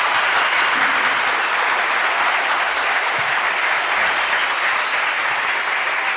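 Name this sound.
audience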